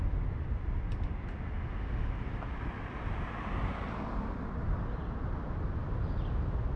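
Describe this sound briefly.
Wind rumbling on the microphone of a bike-mounted action camera while riding, with road traffic swelling past a few times.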